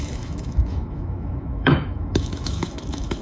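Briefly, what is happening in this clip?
Coffee-brewing utensils being handled: a short hiss.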